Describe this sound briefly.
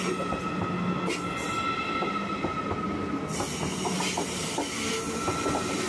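ICE high-speed train running past along the platform.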